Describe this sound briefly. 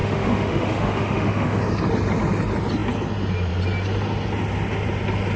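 Heavy diesel engine of earthmoving machinery running steadily.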